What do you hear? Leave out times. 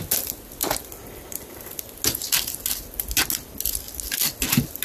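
Wood fire crackling, with many sharp, irregular snaps coming in clusters, as a stick pokes and shifts the burning wood and coals.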